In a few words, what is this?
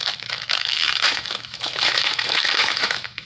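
card pack wrapper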